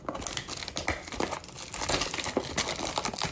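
Crinkly plastic packaging crackling continuously as a baseball-card blaster box is opened and its wrapped card packs are pulled out by hand.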